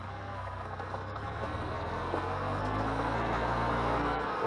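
Gas EZGO TXT golf cart's engine running as the cart drives over gravel, its pitch climbing a little partway through. It starts just after the opening and cuts off just before the end.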